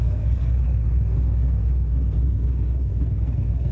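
Chevrolet TrailBlazer SS's 6.0-litre LS2 V8 running at low revs with a loud, low, steady exhaust note as the SUV rolls slowly past.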